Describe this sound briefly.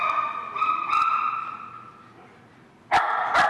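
Small dogs barking and yipping.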